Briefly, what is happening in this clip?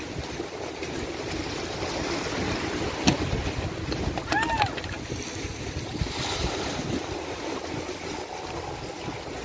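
Ocean waves washing against a rock ledge, with wind buffeting the microphone.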